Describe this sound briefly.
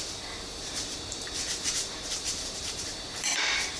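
Poultry seasoning shaken from a spice shaker over a turkey breast roast in a glass baking dish: a soft, fast patter of granules.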